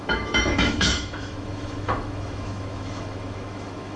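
Heavy lid of a red enamelled pot set down onto the pot on the stove, clattering and ringing several times in quick succession about a second in, with one more knock about two seconds in. A steady low hum runs underneath.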